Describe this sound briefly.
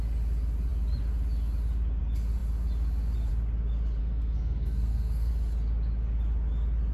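Steady low rumble, with small birds chirping faintly now and then.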